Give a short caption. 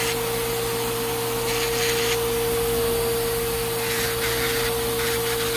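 Electric nail drill running with a steady whine, its ball bur grinding down a thick, fungus-infected toenail in repeated short bouts of gritty scraping.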